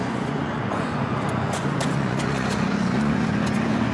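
Steady hum of road traffic, growing louder about two seconds in as a vehicle passes, with a few scattered light clicks.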